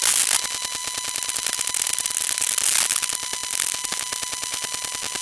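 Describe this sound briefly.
Electromagnetic interference from a wifi router picked up by a telephone pickup coil: a steady high buzz under dense, rapid crackling static.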